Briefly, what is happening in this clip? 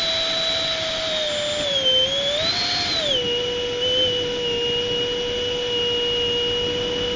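Radio-controlled F-86 model jet's engine whining as the throttle is worked, its pitch stepping up and down.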